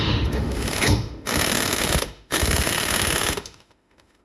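Impact wrench hammering in two short bursts on the pinion nut of a rear differential, after a couple of sharp knocks. It is tightening the nut to set the pinion bearing preload on the crush sleeve, where too tight ruins the bearing and too loose ruins the differential.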